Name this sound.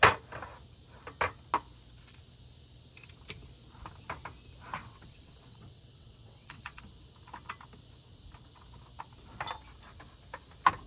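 hardware handling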